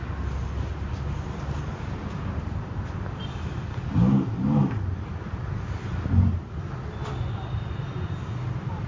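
Ferrari 488 GTB's twin-turbo V8 running at low revs as the car creeps forward, a steady low rumble. Two short louder swells come about halfway through and another a couple of seconds later.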